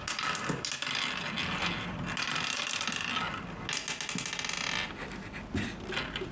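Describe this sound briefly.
Oware seeds clicking and clattering into the hollowed pits of a wooden oware board as they are picked up and sown one by one.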